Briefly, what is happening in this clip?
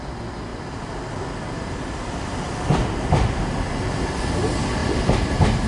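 A Meitetsu 100 series electric train, converted to VVVF inverter control, pulling out of a station.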